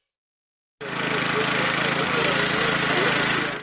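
Silence, then about a second in a steady machine noise like a small engine running starts abruptly, with faint voices in it, and fades out just before the end.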